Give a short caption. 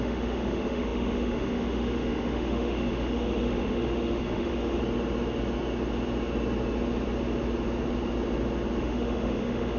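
Steady machine hum with several constant low tones and a faint high whine over it, unchanging throughout.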